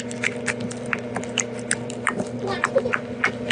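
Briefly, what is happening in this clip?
Purple glue slime being kneaded and poked by hand, making irregular sharp wet clicks and pops, several close together at times, over a steady low hum.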